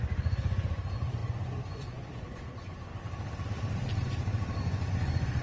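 Motor vehicle idling close by: a steady low rumble.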